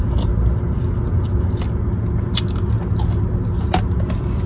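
Steady low rumble inside a car cabin, with scattered faint clicks and one sharp click about four seconds in.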